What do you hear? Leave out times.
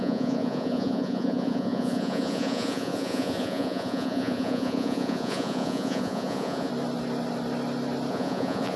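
Steady hum of a running motor.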